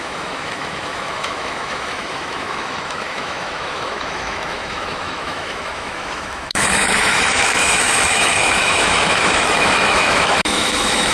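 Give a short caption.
Model train running along its track: a steady whir and rattle of motor and wheels on the rails.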